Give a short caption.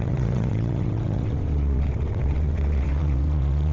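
Onboard sound of a short-stroke 1972 Norton 750 Commando's air-cooled parallel-twin engine at racing revs, its note rising and falling through the corners.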